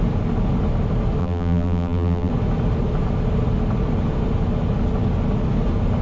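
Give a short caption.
Semi truck driving at road speed: a steady, even drone of engine and tyre noise.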